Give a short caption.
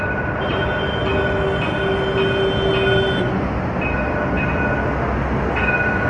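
Busy street traffic.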